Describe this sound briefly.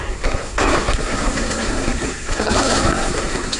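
Steel hardtail mountain bike rolling over a wooden bridge's planks and onto a dirt trail: steady tyre and trail noise broken by several sharp knocks and rattles from the rigid bike over the bumps.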